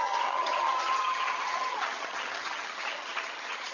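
Theatre audience applauding after a punchline, with a few drawn-out vocal cheers over the clapping in the first two seconds.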